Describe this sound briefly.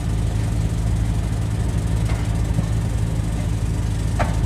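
Heavy construction machinery with its engine running steadily.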